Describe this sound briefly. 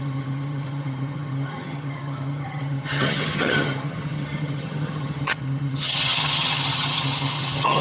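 Hot oil in a kadai sizzling loudly as carrot vada batter deep-fries, in two surges.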